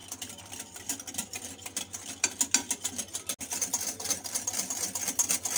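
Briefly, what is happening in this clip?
Metal wire whisk beating egg yolks and cocoa powder in a glass bowl, its wires clicking rapidly against the glass.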